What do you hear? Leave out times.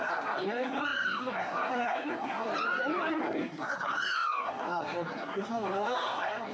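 Crowd of many people talking and calling out over one another.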